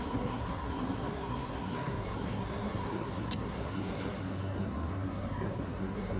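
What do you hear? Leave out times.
Diesel-hydraulic shunting locomotive NB30 running as it pulls a rake of open wagons away through a yard.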